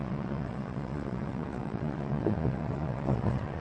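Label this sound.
car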